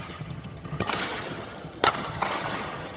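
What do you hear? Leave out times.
Badminton rally.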